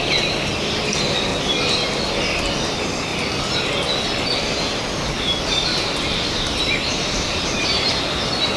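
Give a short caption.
Tropical woodland ambience: many birds and insects chirping steadily and densely, with a faint low hum underneath.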